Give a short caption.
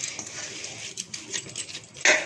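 Boiled potato and spices being mashed by hand in a stainless steel bowl.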